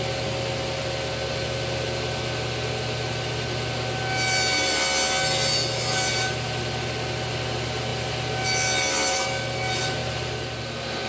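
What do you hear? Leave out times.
Table saw running steadily while the ends of door rails are pushed over the blade on a sled, cutting tenons. Each pass through the wood brings a louder cutting noise.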